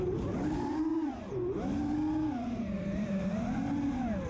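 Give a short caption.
Racing drone's brushless motors and propellers whining, heard from the onboard camera, the pitch swooping up and down continually with the throttle during acrobatic flight.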